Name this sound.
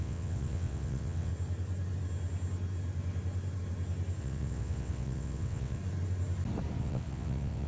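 boat engine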